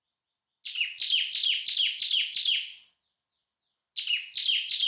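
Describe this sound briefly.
Caged bar-winged prinia (ciblek) singing loudly.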